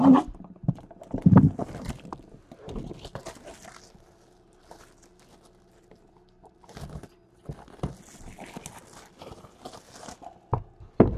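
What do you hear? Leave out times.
Clear plastic wrapping crinkling and rustling as a card box is handled on a table, with scattered knocks and scrapes of the box.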